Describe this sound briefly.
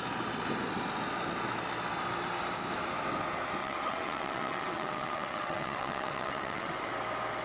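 Farm tractor's diesel engine running steadily while working a rotary tiller through wet paddy mud, its pitch wavering slightly.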